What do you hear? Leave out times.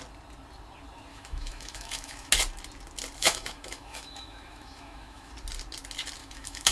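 Donruss Elite football card packs being torn open and their wrappers crinkled by hand.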